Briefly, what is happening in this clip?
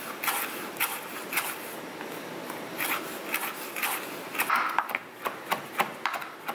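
Chef's knife chopping fresh chives and parsley on a bamboo cutting board.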